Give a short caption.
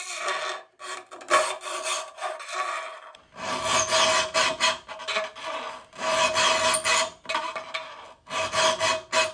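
Flat steel hand file stroking back and forth through a slot in a thin stainless steel sheet, rasping on each stroke as the blade opening is filed out.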